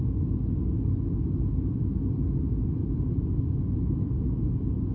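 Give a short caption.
Steady cabin noise inside a Boeing 737-900ER in descent: a deep, even rumble of the CFM56-7B engines and rushing air, with a faint steady whine above it.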